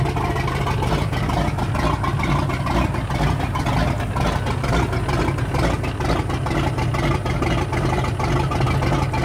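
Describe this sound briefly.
Sterndrive boat engine idling steadily on a garden-hose water supply, its exhaust coming out through the propeller hub, with water spraying from the drive. The engine is leaking oil out the exhaust, which the owner traces to bad valve seals.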